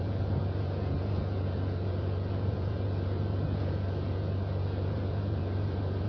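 A whiteboard being wiped with a duster: soft rubbing over a steady low hum and background hiss.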